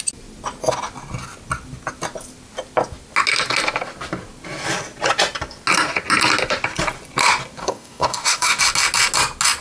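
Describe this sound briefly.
Victorinox Swiss Champ multitool being handled: its metal tools clicking as they are pulled open and folded, with long stretches of dense metal scraping and rubbing.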